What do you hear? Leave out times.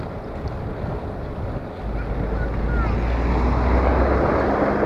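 Wind buffeting the microphone of a handlebar-mounted camera on a moving bicycle, with a low rumble.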